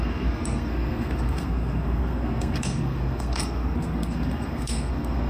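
A few sharp clicks or taps, about four, spaced irregularly over a steady low rumble.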